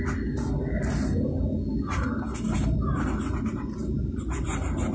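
Felt-tip marker writing on paper: a faint series of short scratchy strokes as a word is written out.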